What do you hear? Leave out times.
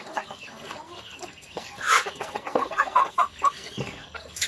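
A flock of chickens clucking and calling, many overlapping short calls throughout, with a few sharp knocks now and then.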